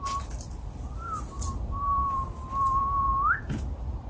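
A person whistling a long, slightly wavering single note that breaks off briefly, resumes, and rises sharply at the end. A few faint clicks are heard.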